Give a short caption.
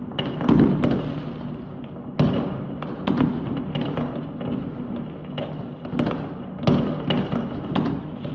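Many fireworks going off across a city at once: a dense, unbroken barrage of overlapping bangs and pops, near and far.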